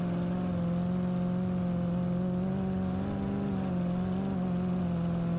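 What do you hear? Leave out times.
Honda CRF450R dirt bike's single-cylinder four-stroke engine at high revs under load, the pitch climbing and falling as the throttle is worked. The note jumps abruptly a few times.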